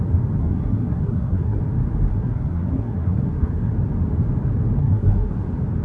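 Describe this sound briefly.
Steady road and tyre rumble heard inside the cabin of a moving Kia car, with a low, even drone and no distinct engine note.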